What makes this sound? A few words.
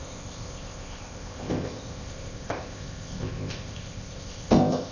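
clothes hangers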